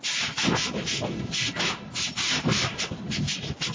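Hot-forging hammer with a glowing iron billet on its anvil, giving off irregular sharp hissing bursts, about two or three a second, over a low rumble.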